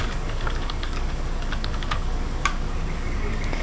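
Computer keyboard typing: a run of irregular, uneven keystrokes.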